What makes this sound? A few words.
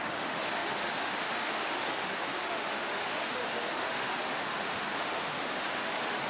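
waterfall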